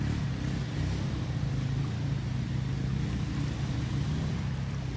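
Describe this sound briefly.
Honda Rubicon 520 ATV's engine running steadily at a low rumble, with the hiss of fast-flowing floodwater behind it.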